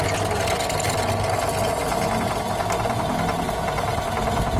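Drill press motor running steadily while its twist bit drills into steel to bore out a broken bolt.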